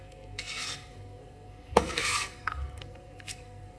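Metal spoon scraping against a stainless steel bowl while stirring custard: a short scrape about half a second in, then a sharp clack and a longer scrape about two seconds in, with a few light taps after.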